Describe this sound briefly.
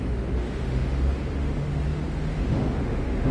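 Steady low diesel rumble of heavy construction machinery.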